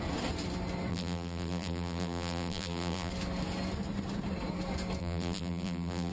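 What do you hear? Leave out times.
Rally car's engine running at a steady high pitch under load, heard from inside the cabin, with gravel and small stones clicking and rattling against the underbody as the car drives over a gravel road.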